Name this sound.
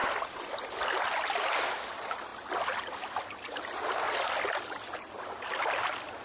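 waves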